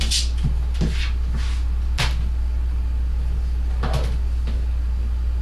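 Clicks and light knocks of a clear acrylic quilting ruler and rotary cutter being handled on a cutting mat while a quilt block is trimmed. There is one sharp click about one and a half seconds in and a brief scraping stroke about three and a half seconds in, over a steady low hum.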